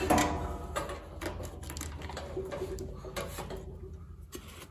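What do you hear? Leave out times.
Scattered light metallic clinks and taps from a battery cable terminal and its nut being worked onto a lead-acid battery post by hand and wrench.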